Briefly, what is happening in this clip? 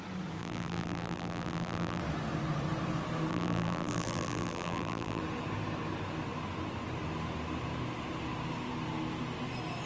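Sydney Trains Waratah (A-set) double-deck electric train arriving and slowing at the platform. It grows louder as it comes in, over a steady low hum, and its traction motors give a whine that falls in pitch as it decelerates.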